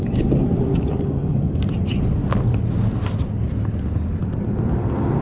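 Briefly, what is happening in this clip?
Handling noise as a small largemouth bass is held up after being landed: scattered clicks and scrapes over a steady low rumble.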